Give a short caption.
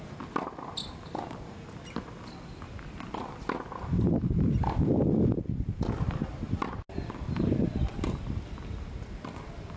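Tennis ball struck by a racket and bouncing on a hard court.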